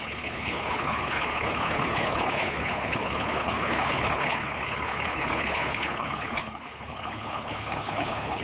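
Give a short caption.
Swaraj 744 FE tractor's diesel engine running steadily under load, driving a Navbharat trencher whose digging chain cuts through soil, with a few sharp clicks and knocks.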